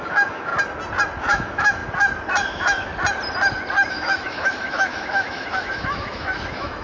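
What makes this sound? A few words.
goose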